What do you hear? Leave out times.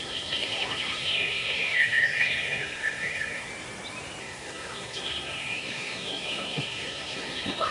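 Many small birds chirping and trilling at once, a dense chorus of quick trills and short gliding calls.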